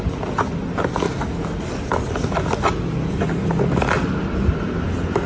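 Handling noise from a plastic-framed vacuum HEPA filter and its plastic holder: scattered light clicks and taps, the sharpest a little past three and a half seconds in, over a steady low hum.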